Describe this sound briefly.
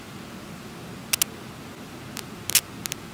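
Steady rushing of the waterfall at Brooks Falls, with about ten sharp, high clicks scattered through it, some in quick pairs.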